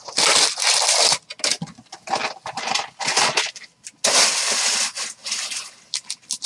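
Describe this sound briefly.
Foil wrappers of Topps baseball card packs being torn open and crumpled, in repeated bursts of crinkling and tearing separated by short pauses.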